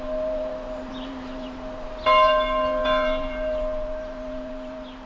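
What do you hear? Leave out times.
A large bell tolling. It is still ringing from a strike just before as the sound begins.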